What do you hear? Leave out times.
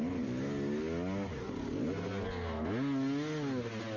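Two-stroke KTM enduro bike engine revving up and down hard and repeatedly under throttle as it is worked through mud and roots.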